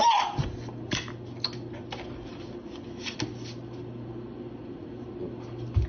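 Plastic gallon jug being handled: a crackle of the cap and plastic as it is opened, then a few light clicks and knocks as the jug is lifted to drink from. A low steady hum runs underneath, and there is a single dull thump near the end.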